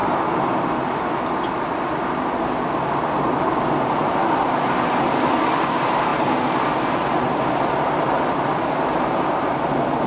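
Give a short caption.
Steady road and engine noise of a car driving at speed, heard from inside the cabin through a dashcam microphone.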